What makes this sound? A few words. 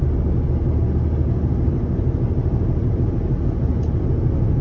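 truck engine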